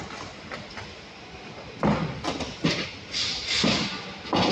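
A run of five or so sharp knocks and thuds over about two and a half seconds, with a scraping rustle between them: cardboard packaging being pulled off a boxed roll-cab tool chest. The first and last knocks are the loudest.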